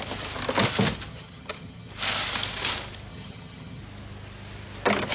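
A few brief scraping and knocking noises, with a couple of thuds about half a second in, a hissing scrape about halfway, and louder scrapes near the end.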